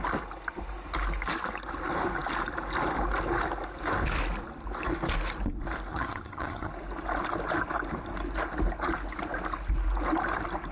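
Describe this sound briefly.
Kayak bow running through a riffle on a swollen, muddy river: rushing water with frequent sharp splashes against the hull, over a low rumble.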